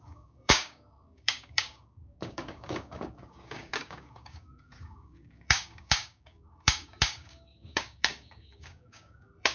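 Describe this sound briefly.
Hollow plastic toy guns being handled: sharp clicks and clacks at irregular intervals as they are picked up, knocked against each other and set down on the pile, with softer plastic rustling and clattering between.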